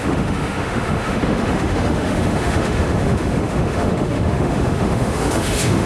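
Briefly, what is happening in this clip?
Wind buffeting the microphone from a moving vehicle, with the steady rumble of the engine and tyres underneath as it travels at speed along a highway.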